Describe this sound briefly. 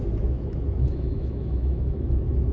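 Road noise inside a moving car's cabin.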